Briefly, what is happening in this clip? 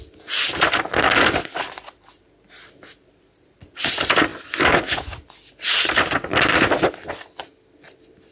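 Pages of a paperback book being flipped by hand.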